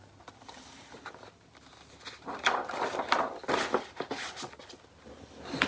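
Paper pages of a hardcover picture book being turned and the book handled: a burst of rustling and flapping in the middle, then one sharper rustle near the end.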